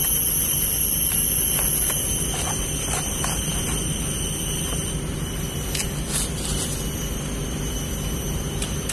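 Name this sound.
insects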